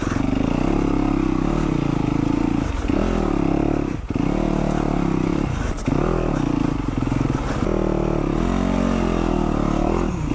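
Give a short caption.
2021 Yamaha YZ250F's 250cc single-cylinder four-stroke engine being ridden through technical hard-enduro terrain. The revs rise and fall constantly, with many short drops off the throttle.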